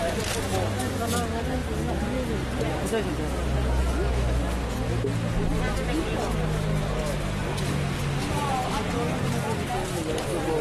Soundscapes > Urban
Recordings from near a street market stall in a mostly Indian / Bangladeshi neighborhood of London. Quite noisy and chaotic. Unprocessed sound, captured with a Zoom H6